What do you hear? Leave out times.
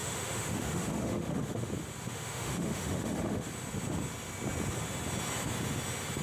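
Fishing boat's engine running steadily, a constant drone with uneven rumbling mixed in.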